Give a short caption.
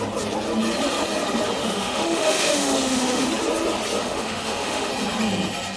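Classical guitar ensemble making a dense, noisy, machine-like texture instead of plucked notes, with a few wavering sliding pitches underneath.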